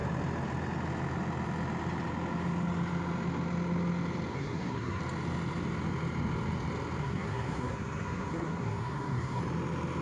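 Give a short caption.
Farmtrac 60 tractor's three-cylinder diesel running steadily under load, driving a PTO-powered Maschio mulcher whose spinning rotor shreds dry straw stubble. A loud, continuous mechanical din over a constant engine hum.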